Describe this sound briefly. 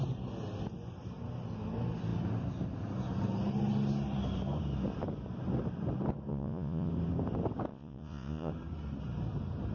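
Off-road 4x4 engines revving, their pitch rising and falling several times as the vehicles drive through shallow water.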